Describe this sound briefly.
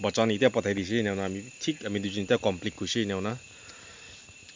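A steady, high-pitched insect chorus, a thin continuous drone that holds unchanged under people talking.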